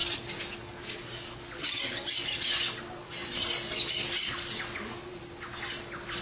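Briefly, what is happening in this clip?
Ringneck parakeets squawking in many short, irregular bursts while an adult feeds its chicks at the nest hole: the chicks' begging and feeding calls. A faint steady hum runs underneath.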